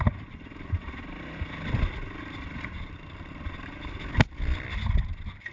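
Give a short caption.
Yamaha dirt bike engine running as it is ridden off-road, its pitch rising and falling with the throttle. Frequent low thuds and clatter come from the bike bouncing over rough ground.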